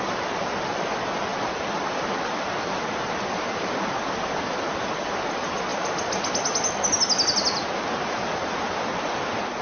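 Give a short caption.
Steady rush of a fast-flowing stream over rocks.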